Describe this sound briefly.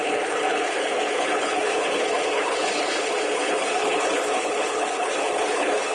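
Steady mechanical drone with rattling and scraping from a radio-controlled 1/14-scale tipper truck as its hydraulically raised body empties wood chips.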